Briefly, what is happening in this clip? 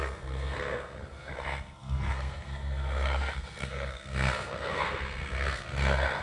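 Electric 3D RC helicopter with an Egodrift motor flying aerobatics: the rotor blades whoosh and the motor whines, swelling and fading in loudness and pitch as it flips through manoeuvres.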